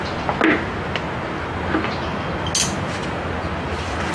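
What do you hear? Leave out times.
Pliers and metal parts clinking as a spring clamp and fuel line are worked off a push mower's carburettor: two sharp metallic clicks, a small high click.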